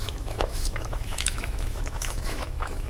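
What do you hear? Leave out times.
Close-up crunching and chewing of crispy deep-fried pork belly (lechon kawali), its crackling skin giving many short sharp crunches.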